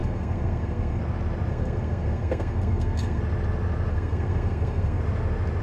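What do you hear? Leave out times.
Tow truck's engine running with a steady low hum while it winches a box truck up a boat ramp.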